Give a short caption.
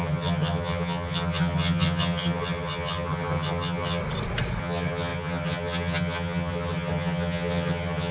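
Paintbrush bristles scrubbing over the metal, copper windings and glass of a CRT's neck and deflection yoke, flicking off flakes: fine scratchy ticks over a steady low hum.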